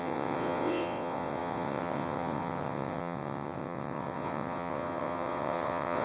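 Street traffic passing close: motorcycle and autorickshaw engines running with tyre noise as they go by, getting louder toward the end. A short sharp click about half a second in.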